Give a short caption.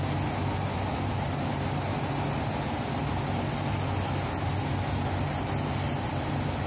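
Steady rush of a paint spray booth's ventilation together with the air hiss of a gravity-feed spray gun spraying a car.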